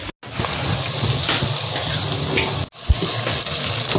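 Sliced onions sizzling steadily as they fry in hot oil in a pot, still at the pale early stage before turning golden brown. The sizzle cuts out abruptly twice, for an instant each time.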